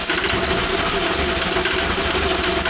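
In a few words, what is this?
car engine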